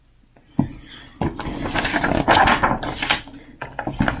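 Pages of a large picture book being handled and turned: a couple of soft knocks, then about two seconds of paper rustling and flapping, and a few more light knocks near the end.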